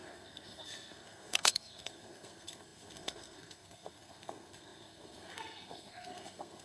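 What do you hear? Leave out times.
Horse hoofbeats on arena footing: irregular soft knocks, with faint voices behind them.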